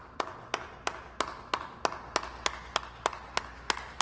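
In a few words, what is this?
clapping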